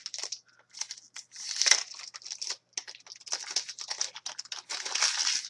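2015-16 SPX hockey trading cards being flipped and slid against one another in the hands, a run of short, crisp rustles and swishes that come thicker in a few spurts.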